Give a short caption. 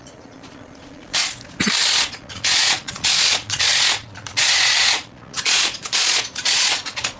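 Hand ratchet wrench clicking as rocker-arm studs are run down into a Pontiac V8 cylinder head.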